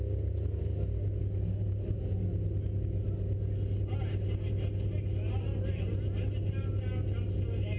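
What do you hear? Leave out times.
Demolition-race car engine idling steadily, heard from inside the gutted cabin.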